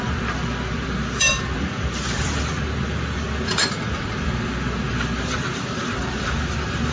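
Two sharp clinks of dishes, like a bowl being set down or knocked, about two and a half seconds apart, over a steady low hum.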